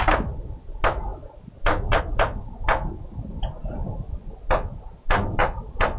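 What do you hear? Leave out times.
Pen tapping and clicking against a board while writing: about two dozen sharp, irregular taps, some in quick runs.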